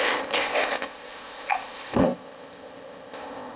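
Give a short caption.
Zipper of a padded nylon carrying case being pulled open in one long scraping run, with a couple of light clicks.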